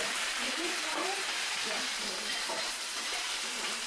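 Food sizzling on an electric gourmet table grill: a steady frying hiss, with faint voices underneath.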